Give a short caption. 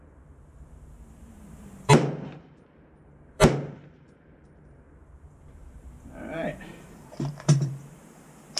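Ruger SFAR semi-automatic .308 rifle firing ten single shots, each a sharp report with a short ringing tail.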